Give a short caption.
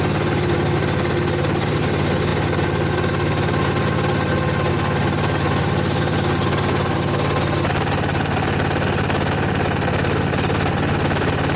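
Small farm tractor's engine running steadily while the tractor drives along a field row, a constant low hum at an even level.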